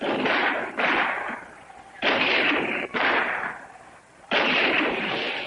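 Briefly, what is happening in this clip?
A gun battle: about ten gunshots at irregular gaps, each one ringing out with a long echo.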